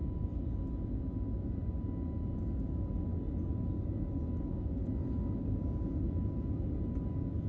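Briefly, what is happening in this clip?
Jet airliner cabin noise during the climb after takeoff: the engines and airflow make a steady, heavy low rumble, with a thin steady whine running through it.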